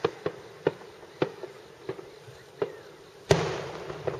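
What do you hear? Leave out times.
Large No. 10 (about 30 cm) aerial firework shells fired in rapid succession, bursting far off: a string of sharp pops and bangs.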